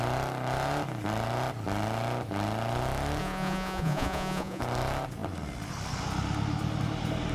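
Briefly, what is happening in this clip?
Volvo 740 16V turbo engine revved hard for a burnout on an uphill start.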